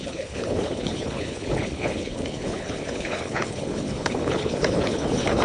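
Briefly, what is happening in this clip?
Mountain bike ridden down a dirt singletrack, heard from the rider's own camera: tyres rolling and crunching over the dirt, with scattered rattles and knocks from bumps.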